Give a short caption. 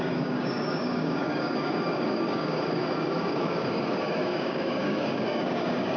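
London Underground Northern Line 1995 Stock train pulling out of the platform and accelerating into the tunnel. Its motors give a whine that rises steadily in pitch over the loud, continuous rumble of wheels on the rails.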